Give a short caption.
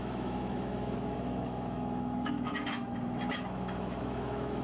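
Kubota KX91-3 mini excavator's 28 hp Kubota diesel running steadily as the machine is operated, its note shifting a few times. Bouts of clattering and knocking come and go as it works.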